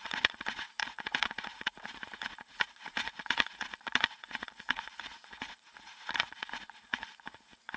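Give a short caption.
Brisk footsteps of a person following a tracking dog, with rustling and crinkling of clothing and the long line close to the microphone: a continuous run of short irregular clicks and scuffs.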